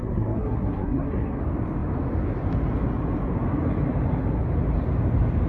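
Steady outdoor background rumble and hiss, heaviest in the low end, with no distinct events.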